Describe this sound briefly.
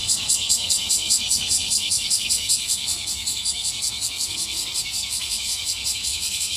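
Cicadas singing very loudly: a dense, high-pitched buzz that holds steady.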